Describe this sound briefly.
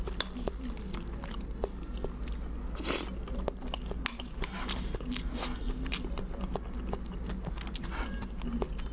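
Close-miked eating of soft spicy tofu and rice: chewing with many short wet mouth clicks and smacks. A steady low hum runs underneath.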